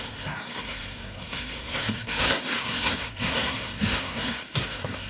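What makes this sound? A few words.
packing paper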